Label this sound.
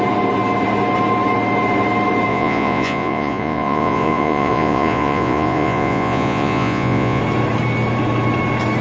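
tractor engine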